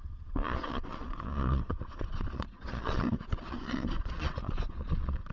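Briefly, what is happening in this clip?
Water sloshing and gurgling as a rainbow trout is handled in the river shallows, with wind buffeting the action-camera microphone.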